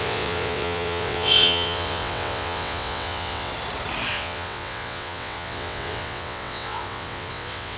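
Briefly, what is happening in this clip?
Motorcycle engine running at low speed in slow city traffic, its note rising and easing as it creeps forward.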